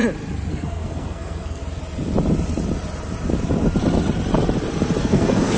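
Motor scooter riding along a road: its engine hums steadily under wind buffeting the phone's microphone, and the buffeting grows stronger from about two seconds in. A short sharp click comes at the very start.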